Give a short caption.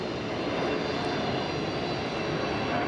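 Boeing 747-400 jet engines during taxi.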